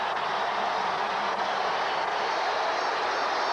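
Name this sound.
crowd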